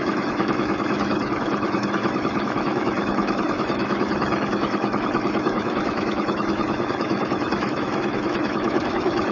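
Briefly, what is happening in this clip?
Bernina 1260 sewing machine running steadily at constant speed, stitching free-motion quilting through the quilt layers.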